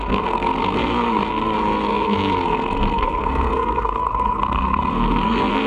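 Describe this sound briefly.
Motocross dirt bike engine being ridden hard, revving up and falling back again and again as the rider works the throttle and gears on the dirt track.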